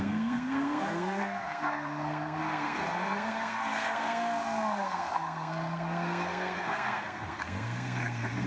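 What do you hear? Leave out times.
Ferrari 458 Spider's naturally aspirated V8 revving up and down as the car drifts in circles, its tyres squealing.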